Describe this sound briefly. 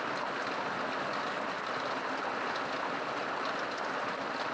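Heavy rain falling steadily.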